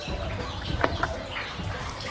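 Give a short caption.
Water splashing and sloshing in a concrete wash basin.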